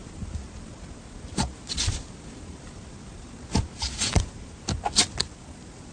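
Fluffy slime made from body wash being squeezed and pressed by fingertips, giving short, soft crackles and pops, some in quick clusters of two or three.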